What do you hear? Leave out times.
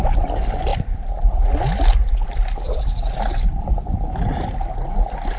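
Stream water flowing and swirling around a person standing waist-deep, a continuous rushing wash with a low rumble and a few sharp clicks and knocks.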